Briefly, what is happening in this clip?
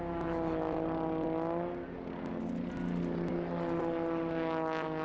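An aerobatic propeller plane's engine flying close to a helicopter: the engine note slides down in pitch several times as the plane passes, over a steady lower drone.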